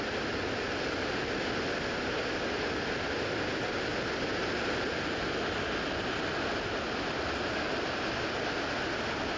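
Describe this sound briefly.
Victoria Falls pouring into its gorge: a loud, steady rush of falling water that does not change.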